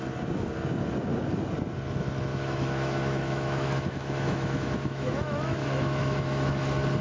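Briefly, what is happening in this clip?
Yamaha 30 HMHS two-stroke outboard running steadily at planing speed, with the rush of wind on the microphone.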